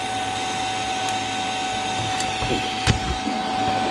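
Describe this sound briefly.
TIG welding arc laying a fusion bead without filler metal: a steady hiss and buzz.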